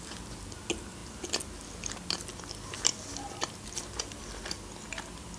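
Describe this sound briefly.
Close-miked chewing of a bite of soft homemade pizza: scattered small wet mouth clicks over a low steady hum.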